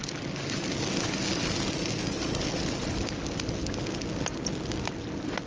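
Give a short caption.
Small wood campfire crackling, with scattered sharp pops over a steady low rushing noise.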